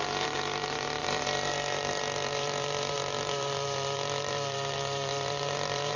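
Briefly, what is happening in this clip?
62cc petrol earth auger engine running at high revs as the bit bores into soil, its pitch wavering under the load.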